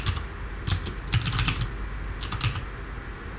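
Typing on a computer keyboard: quick runs of keystrokes with short pauses between them, thinning out near the end.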